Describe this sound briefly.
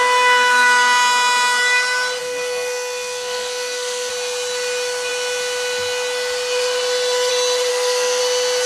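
Router running at full speed with a steady high whine as its bit routes a binding channel along the edge of a wooden guitar body. The whine dips slightly in pitch a few times as the bit bites into the wood.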